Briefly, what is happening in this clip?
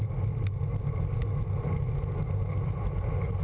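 Steady low wind rumble on a handlebar-mounted camera of a moving road bike, mixed with tyre and road noise.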